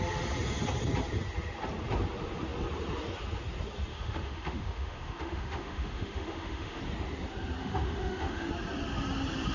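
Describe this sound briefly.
Two coupled Appenzeller Bahnen Stadler 'Walzer' electric multiple units running slowly past at close range: a low rolling rumble, with the wheels clicking over points and rail joints and whining tones that slowly shift in pitch.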